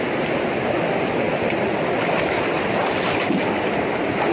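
Shallow river water rushing over rocks: a steady wash of flowing water.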